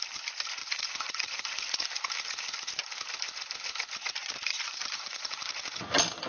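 Rapid fine ticking and creaking of a wrench slowly turning the nut of a pulley-puller tool under heavy load, drawing the press-fit pulley off the power steering pump shaft. About a second before the end come two louder knocks.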